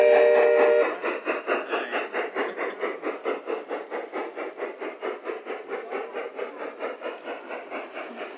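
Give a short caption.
Model steam locomotive on a garden railway, chuffing in a fast, even rhythm as the train passes: louder as it comes close and fading as it moves away.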